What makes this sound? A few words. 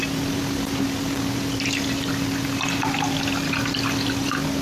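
pouring water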